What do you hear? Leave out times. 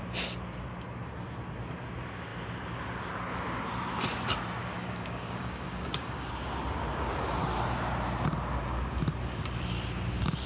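Noise of riding a bicycle along a sidewalk with a hand-held phone: wind rumble on the microphone and road traffic.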